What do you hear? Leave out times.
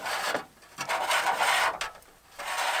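A dash cam cable being pulled by hand through a small drilled hole in a minivan's liftgate sheet metal, rubbing and scraping against the edges in several irregular pulls.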